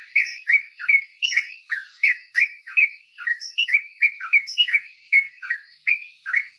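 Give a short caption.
Yellow-vented bulbul calling.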